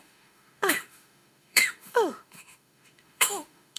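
A young baby coughing, about five short, high-pitched coughs, each falling in pitch.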